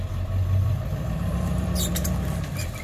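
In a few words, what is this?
vehicle engine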